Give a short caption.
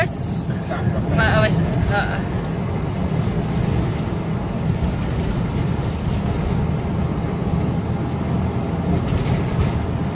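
Steady low road and engine noise of a moving car, heard from inside the cabin.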